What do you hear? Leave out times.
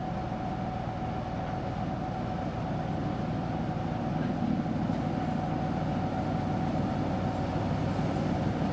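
Soviet M62 diesel locomotive, with its two-stroke V12 diesel engine running, hauling freight wagons slowly past at close range, with a steady high whine over the engine. It gets louder as the locomotive comes alongside, and there are a few sharp clicks from the wheels on the track.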